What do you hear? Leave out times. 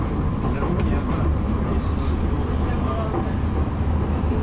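Running noise inside a Badner Bahn (Wiener Lokalbahnen) light-rail car under way: a steady low rumble of wheels on track.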